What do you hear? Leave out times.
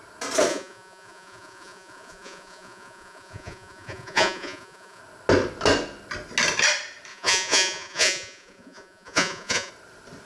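Ceramic china plates clinking against each other and being set down on a wooden table: a few separate knocks.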